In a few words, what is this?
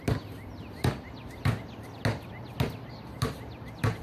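basketball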